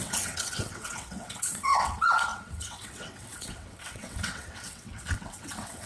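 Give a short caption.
Appenzeller Sennenhund puppies whimpering in short, high whines that fall in pitch.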